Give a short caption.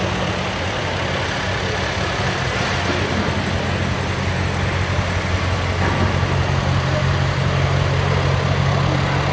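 BMW X5 SUV engine and exhaust running steadily at low revs, with a deep, even rumble that grows a little louder as the car rolls slowly past.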